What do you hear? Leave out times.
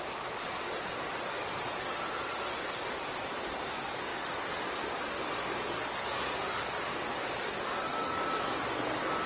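A cricket chirping in a steady, rapid run of even high pulses that breaks off briefly and resumes. A few faint, short, high bird chirps come now and then.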